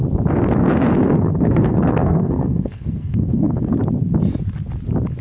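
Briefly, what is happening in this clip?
Wind buffeting the microphone: a low, rumbling noise that swells and dips in gusts. In the later part, footsteps crunching over rough salt crust are mixed in.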